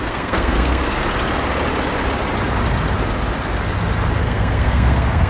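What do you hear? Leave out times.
City street ambience: steady road traffic noise.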